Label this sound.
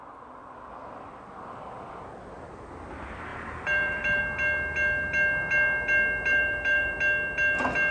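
crossing bell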